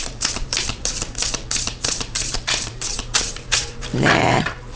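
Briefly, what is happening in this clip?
A deck of tarot cards being shuffled by hand.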